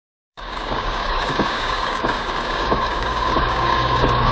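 A car driving, its engine and road noise growing steadily louder, starting about half a second in.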